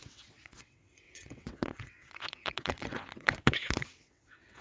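Handling noise: irregular rustling and scraping on fabric with scattered small clicks, busiest in the middle few seconds, as a hand and phone move over a bedspread among small metal parts.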